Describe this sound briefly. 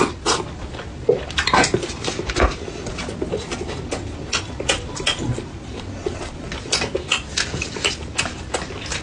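Noodle slurping and chewing close to the microphone: a man sucking hot-and-sour glass noodles from a paper cup.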